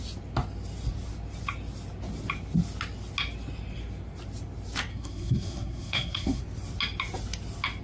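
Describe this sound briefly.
Irregular light clicks and knocks of a rolling pin working dough on a board.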